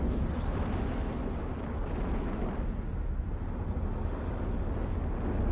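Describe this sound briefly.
Rocket engines at liftoff: a loud, steady rumble that starts suddenly right after the countdown ends and holds at full strength.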